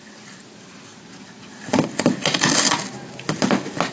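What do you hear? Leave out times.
Cardboard crunching and ripping as a cat bites and tears at the ragged edge of a hole in a cardboard box from inside.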